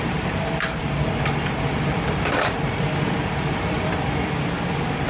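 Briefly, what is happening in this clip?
Small plastic makeup items being picked up and handled, giving a few light clicks and taps over a steady room hum.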